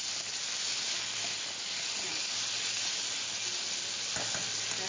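Chopped onions sizzling in hot oil in a kadai, a steady frying hiss.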